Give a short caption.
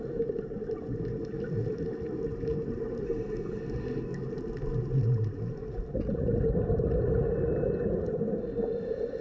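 Steady muffled underwater drone with low rumble, as picked up by an action camera in its waterproof housing while scuba diving.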